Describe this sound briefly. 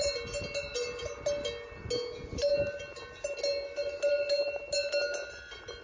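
Cowbells worn by grazing cows clanking irregularly as the cows move, with bells ringing at more than one pitch.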